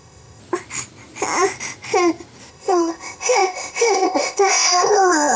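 Baby fussing: short whimpers that build into one long wavering cry, falling in pitch at the end. Her mother takes it for put-on crying to get attention.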